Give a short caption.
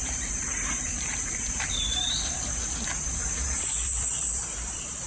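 Outdoor ambience of scrub woodland: a steady high insect drone, patches of low rumble from wind and handling on the microphone, and a few short bird chirps.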